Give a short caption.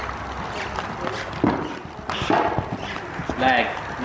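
A horse cantering on soft sand arena footing, its hoofbeats dull thuds, with voices in the background.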